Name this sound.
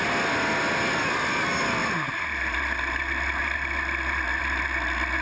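motorcycle engine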